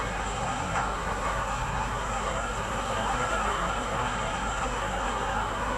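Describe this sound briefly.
Steady drone of heavy mining machinery at work: the diesel engines of a Hitachi 2600 mining excavator and a large haul dump truck running together, with a whining tone that drifts slightly in pitch.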